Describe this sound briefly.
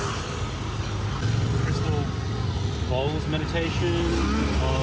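Street sound with road traffic.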